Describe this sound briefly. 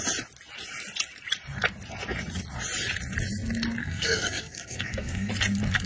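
Close-miked eating sounds: wet chewing, sucking and smacking on a chicken drumstick, with many sharp mouth clicks and repeated hissy slurps.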